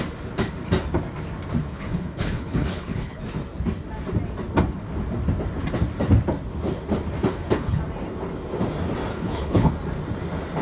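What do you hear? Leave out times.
R62A subway train running on the rails.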